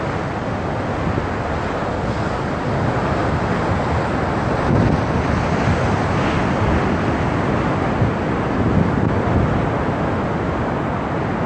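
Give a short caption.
Rough storm sea: a steady rush of breaking waves and surging white water against rocks and a pier, swelling and easing slowly, with wind on the microphone.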